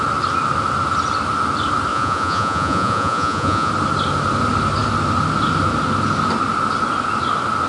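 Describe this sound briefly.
Chorus of Brood II periodical cicadas: a steady, unbroken drone from many males calling together.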